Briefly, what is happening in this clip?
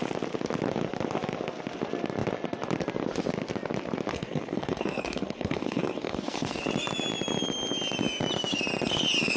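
Dense New Year's Eve fireworks from many batteries and firecrackers going off at once: a continuous crackle of bangs and pops.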